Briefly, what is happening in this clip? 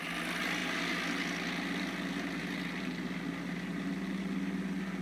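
A couple of faint clicks.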